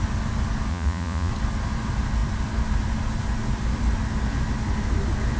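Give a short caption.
Steady low rumble and hiss of a fuelled Falcon 9 on its launch pad venting liquid-oxygen vapour, with a faint steady hum underneath.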